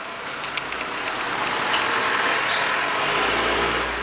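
A road vehicle passing close by: a steady rush of engine and tyre noise that swells over the first couple of seconds and holds, with a low rumble near the end.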